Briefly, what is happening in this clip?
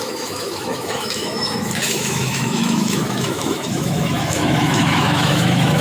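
Eggs and vegetables frying in hot oil in a large wok.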